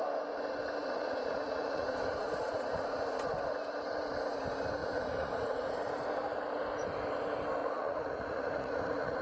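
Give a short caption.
Radio-controlled model vehicle running: a steady drive hum with a constant tone that dips slightly now and then, and a rattly, scraping noise over it.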